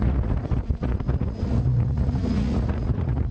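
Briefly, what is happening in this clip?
Multirotor drone's propellers and motors whirring, picked up by the drone's own on-board camera along with rushing wind noise.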